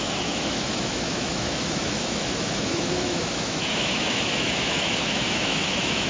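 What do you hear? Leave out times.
Waterfall in full monsoon flow and the flooded whitewater torrent below it, rushing steadily.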